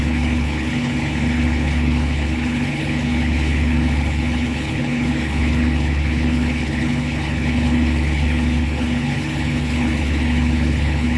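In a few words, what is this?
boat engine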